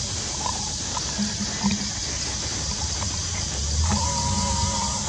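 Steady high-pitched forest background hiss, with a couple of short held animal calls, one about three and a half seconds in and another near the end.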